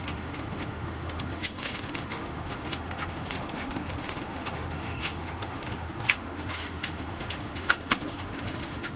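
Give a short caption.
Close-up eating sounds: noodles slurped and chewed, with many sharp clicks and scrapes of wooden chopsticks against a ceramic bowl, over a faint steady hum.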